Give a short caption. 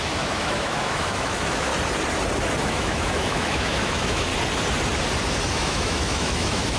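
Heavy ocean surf breaking and churning over rocks, a steady rush of white water.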